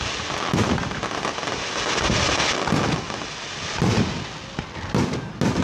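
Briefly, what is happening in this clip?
Aerial fireworks shells bursting.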